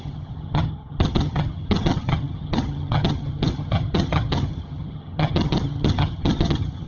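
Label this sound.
fireworks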